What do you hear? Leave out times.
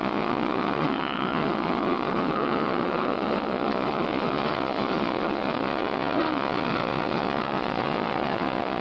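A car engine and tyre noise run steadily at speed.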